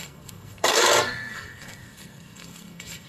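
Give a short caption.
Indistinct voices in the background.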